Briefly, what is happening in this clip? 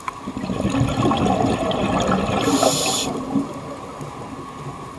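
Scuba regulator breathing underwater.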